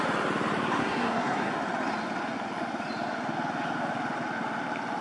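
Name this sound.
ambient noise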